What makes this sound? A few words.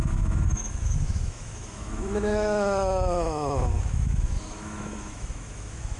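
man's voice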